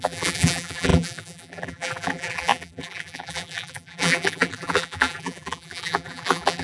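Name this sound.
shrink wrap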